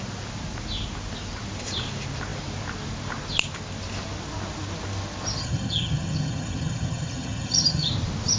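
Small birds chirping in short, scattered calls, with one sharp click about three and a half seconds in and a low rumble swelling over the last few seconds.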